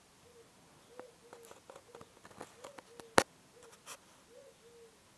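White Swiss Shepherd puppies whimpering softly, a short low whine about twice a second, with scattered light clicks and taps and one sharp click about three and a half seconds in.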